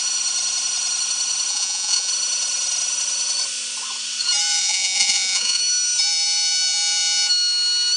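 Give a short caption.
Shapeoko CNC router milling a wooden jig: the Carbide 3D router spindle's high whine and cutting hiss.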